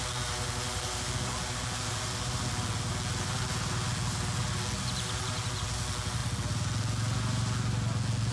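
Eight-rotor DJI Agras MG-1S spraying drone in flight, its propellers giving a steady low hum over a hiss. The hum grows louder about six and a half seconds in.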